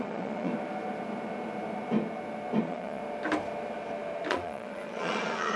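Driving-simulator cab sound of an electric train slowing into a station: a steady running whine with two dull thumps, then two sharp clicks, and a hiss that comes up about four and a half seconds in.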